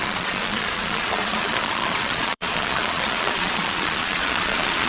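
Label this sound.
creek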